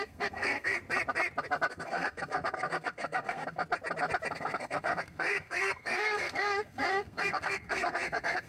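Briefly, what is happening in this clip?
Mallard quacking and chattering, loud and almost nonstop in fast runs of quacks.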